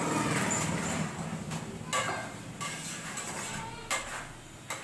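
A metal spoon clinking against a metal cooking pot during stirring. There are a few sharp clinks about two seconds in and a couple more near the end.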